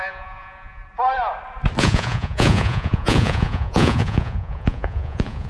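A salute of black-powder Böller saluting guns: about a dozen loud bangs fired in quick, irregular succession, starting about one and a half seconds in and running for roughly four seconds.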